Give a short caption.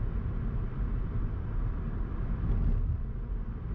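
Steady low rumble of a car driving along a road, engine and tyre noise.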